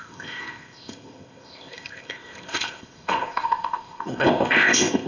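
Water poured from a glass into a steel pan of gram flour and curd, splashing loudly in the last second or so; a sharp knock a little after two and a half seconds in comes before the pour.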